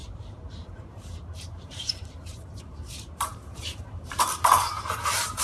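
Steel practice swords clashing in sparring: faint light taps and steps at first, then from about four and a half seconds a rapid flurry of metal-on-metal blade strikes that ring briefly.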